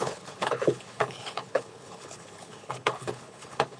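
Cotton fabric of a tote bag being handled and smoothed flat on a table: faint rustling with half a dozen short, soft taps and clicks scattered through.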